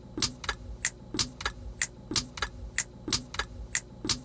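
Finger snapping in a steady rhythm, about three sharp snaps a second.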